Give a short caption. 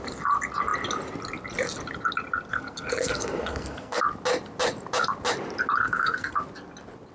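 A shaken cocktail is double-strained from a metal shaker through a fine mesh strainer into a glass: the liquid trickles and drips into the glass.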